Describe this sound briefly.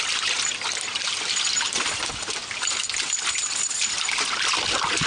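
A puppy wading and pawing through shallow water in a plastic kiddie pool.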